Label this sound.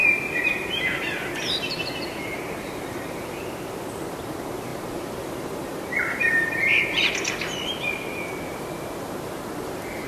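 bird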